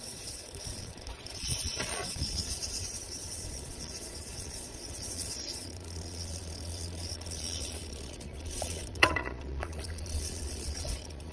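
A hooked trout splashing at the surface as it is brought to the landing net, with one sharp splash about nine seconds in. A faint steady high hiss runs underneath.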